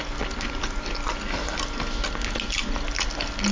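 A man chewing a mouthful of strawberry muffin close to the microphone: irregular mouth clicks throughout.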